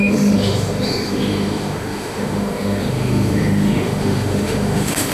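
Swarm of honeybees buzzing in a steady low hum, with birds chirping now and then. There is a single sharp click near the end.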